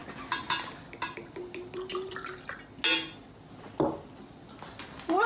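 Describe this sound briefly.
Liquor poured from a bottle into a shot glass.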